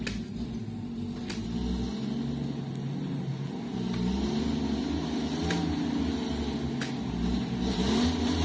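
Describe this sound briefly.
Engine of a heavily loaded Toyota Land Cruiser hardtop working along a muddy track, its revs rising and falling as it crawls over the ruts and growing louder as it draws near and passes.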